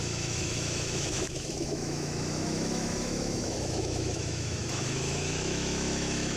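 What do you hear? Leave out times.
Small motorcycle engine running under way, its pitch rising and falling as the rider speeds up and eases off on a rough dirt track.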